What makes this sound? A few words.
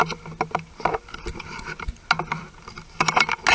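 handling noise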